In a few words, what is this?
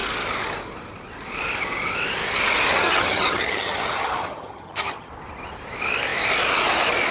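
RC car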